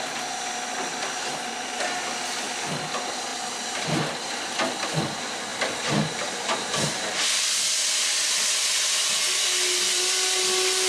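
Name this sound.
steam locomotive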